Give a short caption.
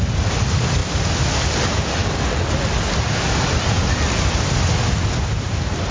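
Strong wind buffeting the microphone as a steady low rumble, with the engine and propeller of a light single-engine plane faintly audible underneath.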